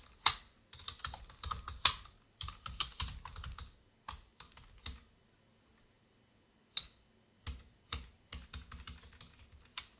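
Computer keyboard typing: quick runs of keystrokes, with a pause of about two seconds a little past halfway.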